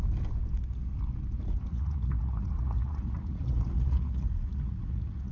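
Car driving on a gravel road, heard from inside the cabin: a steady low rumble of engine and tyres, with scattered light ticks of gravel under the wheels.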